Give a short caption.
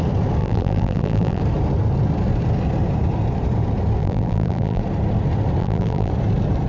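Steady rumble of a car driving at speed on a paved road, the engine and tyre noise heard from inside the cabin.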